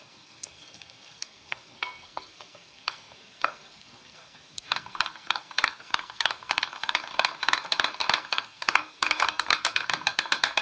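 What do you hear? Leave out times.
Steel spoon beating maida (refined flour) and water into a thick batter in a plastic bowl.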